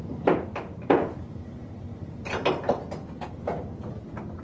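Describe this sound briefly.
Motorcycle engine parts being handled and shifted on wooden shelving: a series of short knocks and clunks scattered irregularly.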